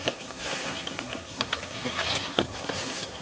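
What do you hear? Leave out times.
A person faintly chewing sushi.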